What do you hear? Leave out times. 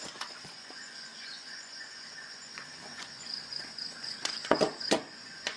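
Handling of a nylon first-aid pouch and its webbing strap and plastic buckle: scattered clicks, taps and rustles.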